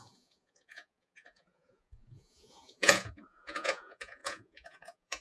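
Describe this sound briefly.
Light, scattered clicks and taps of a computer motherboard being handled and turned around on a desk mat.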